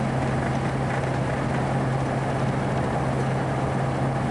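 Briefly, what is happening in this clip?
Jeep driving on a snow-packed road, heard from inside the cabin: a steady engine hum over tyre and road noise.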